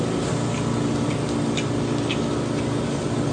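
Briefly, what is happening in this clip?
Someone eating with chopsticks.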